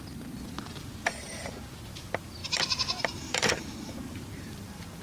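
A brief, high-pitched animal call about halfway through, with a few sharp clicks around it.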